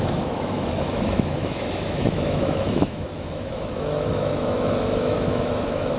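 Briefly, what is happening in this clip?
A vintage Lisbon Remodelado tram running on its street rails.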